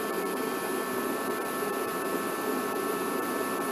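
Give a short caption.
Craftsman torpedo-style kerosene forced-air heater running: a steady, even roar from its fan and burner, with a faint steady whine above it.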